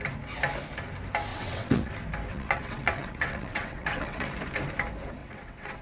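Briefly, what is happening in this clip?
Spiral binding coil being rolled in by hand through the punched holes along the edge of a stack of paper, clicking and ticking irregularly as each turn feeds into the next hole.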